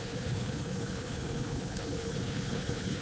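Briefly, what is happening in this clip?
Kool-Aid fizzing in a plastic cup as citric acid and baking soda react in it and give off carbon dioxide.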